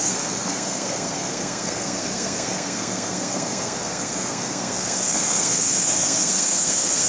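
Macadamia nut cutting machine running steadily with a hum. A louder rushing hiss joins about four and a half seconds in as a bag of nuts is tipped into the hopper and fed through the cutter.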